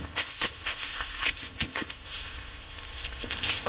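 Two sharp clicks about a third of a second apart, about one and a half seconds in: the van's dashboard switches for the LED beacons and work lights being pressed, with a few lighter handling clicks and a low steady hum underneath.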